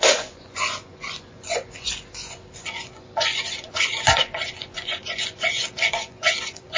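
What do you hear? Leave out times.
A metal spoon stirring sauce in a stainless steel skillet, scraping and clinking against the pan over and over.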